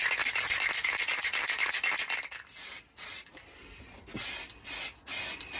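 Aerosol can of grey primer: first shaken hard, its mixing ball rattling rapidly, then sprayed in a run of short hissing bursts from about two and a half seconds in.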